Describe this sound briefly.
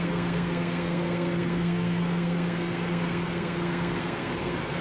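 Steady electrical hum of an R211 subway train standing at the platform, its onboard equipment running, over a broad station noise.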